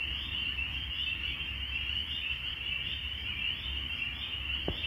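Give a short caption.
Chorus of spring peepers: many high, short peeps overlapping into a steady shrill chorus.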